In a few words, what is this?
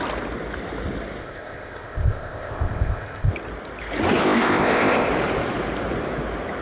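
sea waves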